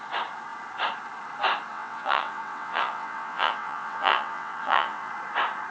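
Simulated steam-locomotive exhaust chuffs from the DCC sound decoder and Hi-Bass speaker of a Bachmann On30 4-6-0 model, close to the standard SoundTraxx Tsunami steam sound. The chuffs come in a steady beat of about three every two seconds over a continuous hiss.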